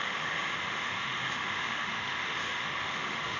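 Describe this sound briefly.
Märklin H0 model train running past, its electric motor and gears whirring steadily with the wheels rolling on the track.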